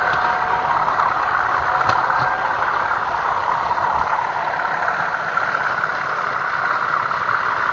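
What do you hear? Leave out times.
OO gauge model train running on the layout, heard close up from a small camera riding on the train: a steady, loud, engine-like running drone with faint clicking.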